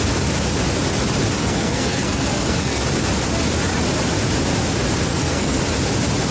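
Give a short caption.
Waterfall pouring down a rock face into its plunge pool: a steady, unbroken rush of falling water.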